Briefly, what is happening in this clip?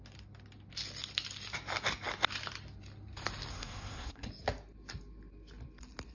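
Parchment baking paper crinkling and rustling under hands as halved cherry tomatoes are laid on a baking tray, with scattered small taps and clicks of food and tray handling.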